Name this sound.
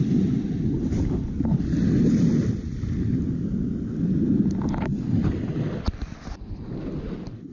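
waves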